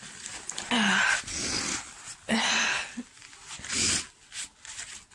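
A woman breathing out hard through her mouth in several noisy, sighing breaths about a second apart, one of them voiced, from the burn of a very spicy curry.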